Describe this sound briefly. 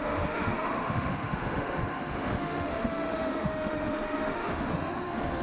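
Miniature gas turbine of a radio-control model jet running on the ground: a loud steady rush with a high whine that slowly rises and falls in pitch several times as the throttle is worked.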